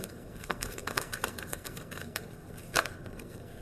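Tarot cards being shuffled and handled: scattered soft papery clicks and flicks, with one sharper click about three seconds in.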